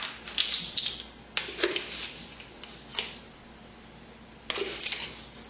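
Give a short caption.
Salt being measured out of a container into a stainless steel mixing bowl: irregular clicks, scrapes and rattles.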